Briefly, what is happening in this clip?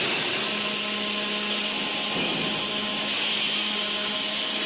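A 6-ton closed-die hydraulic forging hammer at work.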